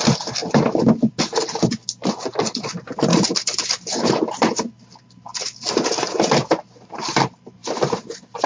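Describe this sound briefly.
A cardboard case being cut open with a box cutter and pulled apart: the blade slitting the packing tape, the flaps tearing open and the case dragged up off the boxes inside, a run of irregular cardboard scraping and tearing.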